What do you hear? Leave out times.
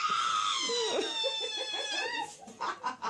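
A sedated toddler girl shrieking.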